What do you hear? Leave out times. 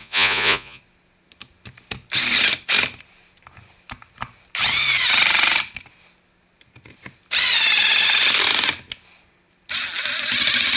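Plastic tool-housing parts being fitted by hand, with light clicks and knocks.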